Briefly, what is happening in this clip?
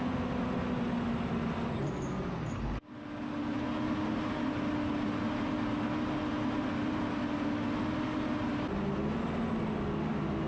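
Tigercat 610E skidder's diesel engine running steadily as the machine drives.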